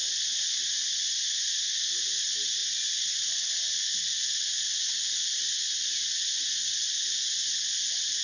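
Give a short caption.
Steady, unbroken outdoor insect chorus, a high shrill drone that dominates throughout, with faint short rising and falling calls underneath it here and there.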